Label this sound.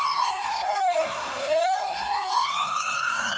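fire engine siren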